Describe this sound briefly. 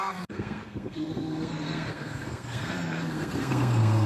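Rally car engines revving hard through a hairpin, one car after another. The pitch drops on the downshifts and climbs as each car accelerates out, and the sound jumps between separate passes.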